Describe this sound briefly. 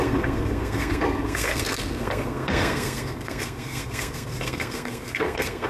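Scattered knocks, clicks and rustling in a small room.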